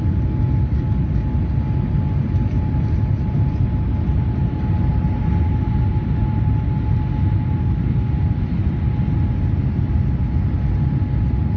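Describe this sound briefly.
Boeing 787's GEnx turbofans at takeoff thrust, heard from inside the cabin: a loud, steady low rumble with a constant thin whine above it, through lift-off and the initial climb.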